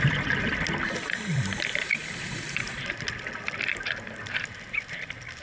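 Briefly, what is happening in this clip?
Scuba regulator breathing underwater.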